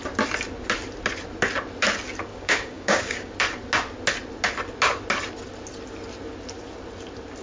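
Metal spoon scraping and knocking against a mixing bowl as a thick creamy casserole mixture is scraped out into a glass baking dish: a quick run of about a dozen short scrapes and knocks, roughly two a second, stopping about five seconds in.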